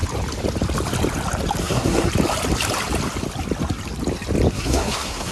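Wind buffeting the microphone as an irregular low rumble, over lake water lapping against shoreline rocks.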